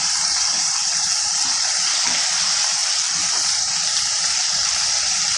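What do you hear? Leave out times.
Chicken pieces deep-frying in hot oil in a wok, a steady sizzle with the oil bubbling hard.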